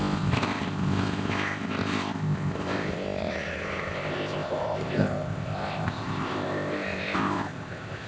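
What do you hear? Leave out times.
Quad and dirt bike engines running and revving, rising and falling in pitch, with a voice over them.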